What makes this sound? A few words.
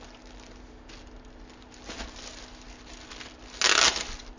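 plastic bag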